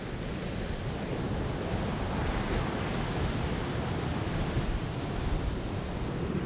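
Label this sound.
ocean surf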